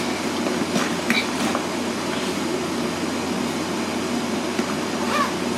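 Steady background hiss of a quiet room, with a few faint, brief rustles of a fabric backpack and its contents being handled.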